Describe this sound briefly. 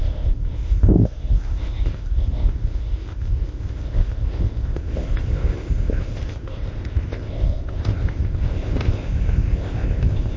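Wind buffeting the microphone of a camera on a mountain bike racing down a rough dirt trail, with the constant clatter and rattling of the bike over the ground.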